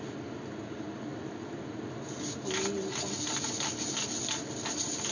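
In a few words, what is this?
utensil in pan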